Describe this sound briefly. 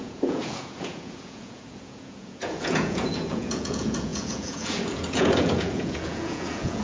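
Deve-Schindler D-series roped-hydraulic elevator running during travel.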